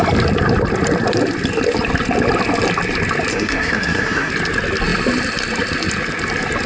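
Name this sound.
water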